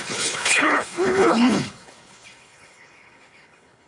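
A man's two loud shouts of effort as he swings a sword in a duel, the second one longer and falling in pitch, with a rushing swish just before them.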